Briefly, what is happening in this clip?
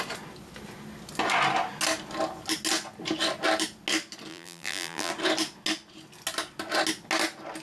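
A fingerboard being flicked and landed on a hard desk top: sharp, irregular clacks of the deck and wheels striking the surface.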